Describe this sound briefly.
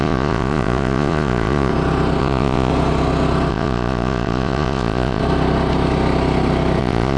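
Walk-behind snowblower's gas engine running steadily at constant speed while its auger clears snow and throws it out of the chute.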